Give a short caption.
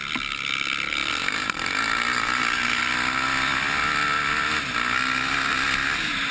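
Motocross bike engine heard from a camera mounted on the bike, revving hard and falling back again and again as the rider accelerates and eases off through the turns.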